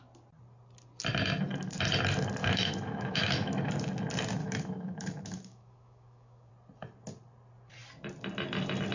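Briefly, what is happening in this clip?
Marbles rolling and clattering down a wavy wooden marble-run track in three runs, with short pauses between them and a few lone clicks in the longer pause.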